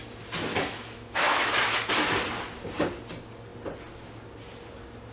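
Several short bursts of rustling, scraping noise, the longest and loudest about one to two seconds in, over a steady low hum.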